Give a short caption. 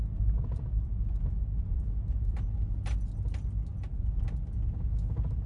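Car being driven, with a steady low road-and-engine rumble and frequent small rattles and clicks over it.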